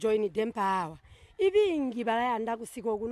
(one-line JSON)
{"title": "Chinonge, Binga, Zimbabwe - Chinonge Women's Forum presents...", "date": "2016-06-16 11:55:00", "description": "...this is how it sounds when the women of Zubo's Chinonge Women’s Forum meet, present their project work to each other and discuss their activities in the community…\nZubo Trust is a women’s organization bringing women together for self-empowerment.", "latitude": "-18.00", "longitude": "27.46", "altitude": "846", "timezone": "GMT+1"}